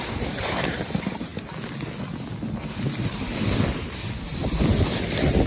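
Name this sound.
skiing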